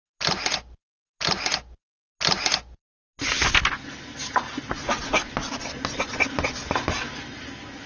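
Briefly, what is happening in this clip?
Kitchen cooking sounds.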